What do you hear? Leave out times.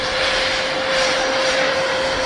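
Radio-controlled scale model helicopter flying overhead: a steady, high whine from its drivetrain and rotors over a rushing noise.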